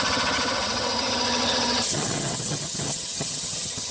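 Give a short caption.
Tank-mounted piston air compressor running steadily with a steady hum.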